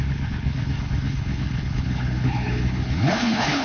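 BMW S 1000 RR's inline-four engine idling steadily, then a quick throttle blip about three seconds in that rises and falls in pitch.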